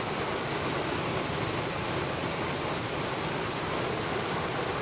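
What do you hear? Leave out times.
Steady rain falling on trees and ground, an even hiss with no let-up.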